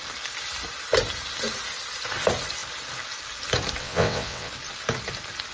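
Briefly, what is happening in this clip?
Ground sausage, celery and onions sizzling steadily in a hot skillet.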